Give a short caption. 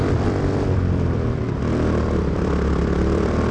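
Quarter midget's Briggs & Stratton Animal single-cylinder engine running hard at race speed, heard from on board. Its pitch climbs down the straights and dips each time the driver lifts for a turn, over and over around the dirt oval.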